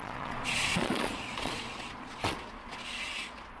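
Dirt jump bike hitting a kicker ramp into a wall ride and coming down: a loud thump about a second in, a second sharp knock about a second and a half later, with a rushing noise of riding between them.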